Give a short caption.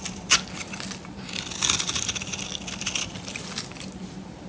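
Knife blade shaving and carving flakes off an old bar of soap.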